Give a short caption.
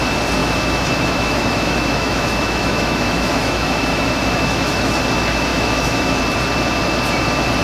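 Steady room tone: an even hiss and low hum with a thin, constant high whine, unchanging throughout.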